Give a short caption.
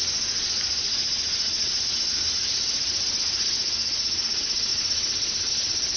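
A high-pitched chorus of summer insects.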